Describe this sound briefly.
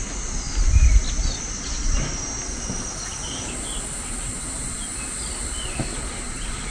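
Outdoor ambience of insects trilling steadily and high.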